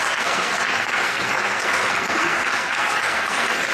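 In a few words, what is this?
audience applause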